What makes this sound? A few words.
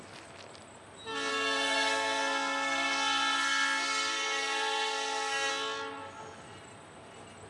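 train horn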